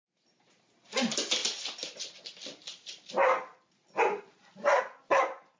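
A large black dog barking. About a second in, a dense, rapid jumble of sound, then five sharp, loud barks roughly every half to three-quarters of a second.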